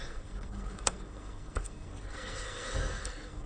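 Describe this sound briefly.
Small handling noises: the tips of small screwdrivers prying and clicking against the plastic screw covers and bezel of a laptop's display lid.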